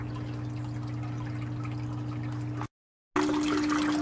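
Water trickling steadily in an aquaponics system over a constant low hum. The audio drops out into dead silence for a moment about three seconds in, then the trickle returns a little louder.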